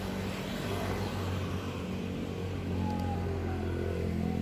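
A motor vehicle engine running steadily at a low, even pitch.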